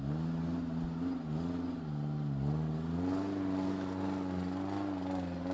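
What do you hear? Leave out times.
Engine of a small Suzuki off-road 4x4 revving unevenly as it climbs a rocky dirt track under load.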